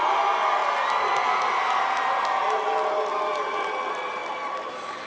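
Crowd cheering with scattered whoops, many voices at once, gradually fading toward the end.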